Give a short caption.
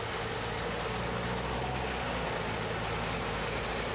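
A MAN heavy-haulage truck's diesel engine running, with the rumble of the tyres on its multi-axle trailer, growing steadily louder as the rig approaches and passes close by.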